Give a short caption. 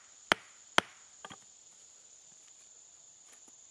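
Wooden baton striking the spine of a thin carbon-steel bushcraft knife to drive it through pignut hickory.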